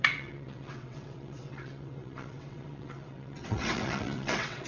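A light click, then about three and a half seconds in a kitchen cupboard being opened: a thud followed by about a second of rustling handling noise.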